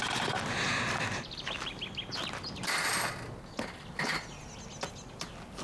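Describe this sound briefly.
Wire basket of baseballs rattling as it is carried, with footsteps on a dirt infield.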